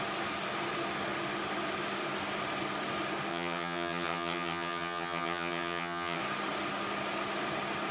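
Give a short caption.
Large-format VUTEk flatbed printer running: a steady machine drone of fans and motors with a constant low hum and a higher whine held throughout.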